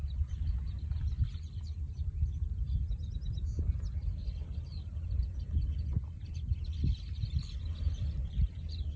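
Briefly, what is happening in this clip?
Wind buffeting the microphone in a steady, gusty low rumble, with many faint, short high calls from a flock of small shorebirds flying over the water.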